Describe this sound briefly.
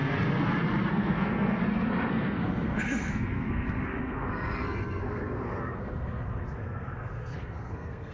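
Three Panavia Tornado jets flying past in formation.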